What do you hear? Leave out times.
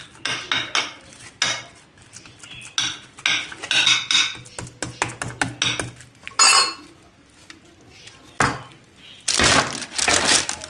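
A metal spoon scraping and clinking against a glass baking dish and a plate as ground meat is scooped out and pressed into a patty: many short clicks and scrapes.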